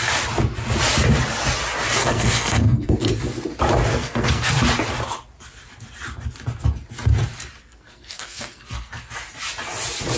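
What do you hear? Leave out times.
Stiff cardboard packaging handled on a wooden tabletop: sheets of cardboard rubbed, flapped, folded back and set down, with a large paper print slid out from between them.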